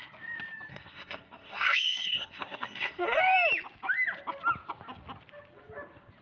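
Chickens clucking, with a rooster crowing loudly about two seconds in, its long call rising and falling in pitch.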